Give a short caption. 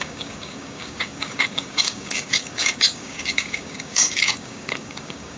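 Pressed blush powder being scraped and broken up in its plastic compact with a metal spatula.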